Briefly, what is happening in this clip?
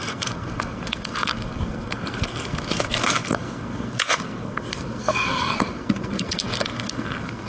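Plastic case of a Casio fx-7700GE graphing calculator being smashed: scattered sharp cracks and knocks.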